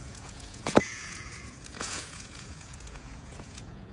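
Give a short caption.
Lamb pieces on skewers sizzling over a fire.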